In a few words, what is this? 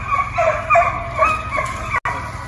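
hound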